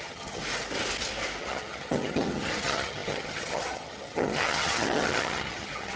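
Scraping and shuffling of a caver crawling on his stomach over a gritty rock floor in a low bedding plane, in irregular rough bursts, the loudest about two seconds in and again just past the middle.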